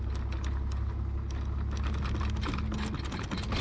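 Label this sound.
boat trailer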